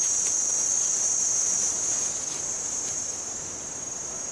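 Insects chirring in a steady high-pitched drone, growing fainter from about two seconds in.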